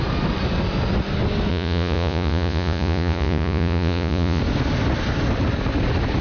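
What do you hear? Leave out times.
Motorcycle engines accelerating hard through the gears under heavy wind noise: the pitch climbs, drops back at each upshift and climbs again, several times over.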